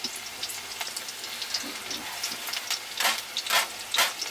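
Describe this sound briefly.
Oil sizzling in a wok on a wood fire.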